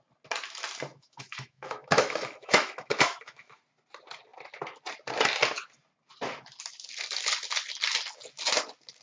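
A cardboard trading-card box and its foil pack wrapper being torn open and crinkled by hand, in irregular bursts of tearing and rustling.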